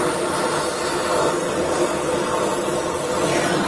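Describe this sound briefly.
Donmet 132A micro gas-welding torch flame burning with a steady hiss while welding a steel pipe.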